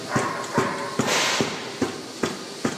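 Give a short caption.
Electric frog-type compactor (leapfrog rammer) running.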